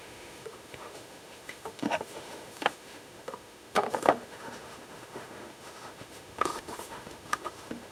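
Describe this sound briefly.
Handling sounds on a wooden desk: scattered clicks, knocks and rubbing as wires, a small circuit board and a multimeter are moved about.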